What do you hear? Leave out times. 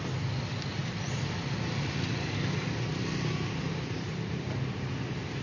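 Steady low rumble of street traffic and vehicle engines.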